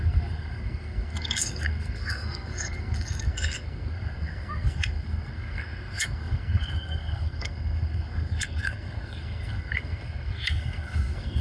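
A monkey biting into a firm green mango and chewing: a burst of crunching about one and a half seconds in, then single sharp crisp bites every one to two seconds.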